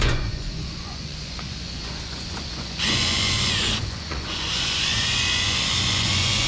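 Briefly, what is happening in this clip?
Power drill trying to drive a self-tapping screw into 14-gauge steel louvers, too thick for a screw made for sheet metal.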